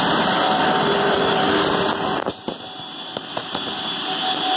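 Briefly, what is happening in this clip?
Road traffic passing close by, motorcycles among it, a steady running rumble.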